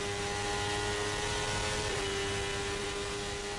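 A steady humming drone with a hiss over it, swelling up and fading away again; a slight wobble in its pitch about halfway through.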